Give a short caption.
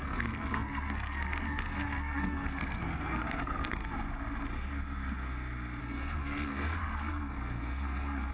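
Arctic Cat M7 snowmobile's two-stroke engine heard from on board, running hard at speed with the revs wavering up and down.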